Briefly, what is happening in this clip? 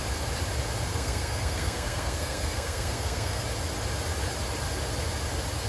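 Steady low rumble and constant hum of a running HVAC system, with air moving through the ductwork in the ceiling space.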